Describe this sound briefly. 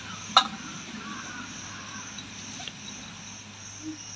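A large kitchen knife dicing red onion over a ceramic plate.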